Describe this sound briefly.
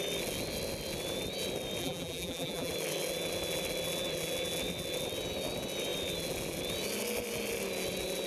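DJI F550 hexacopter's motors and propellers whining steadily, their pitch drifting up and down, heard from a camera on the craft. Heavy wind buffeting on the microphone sounds under the whine.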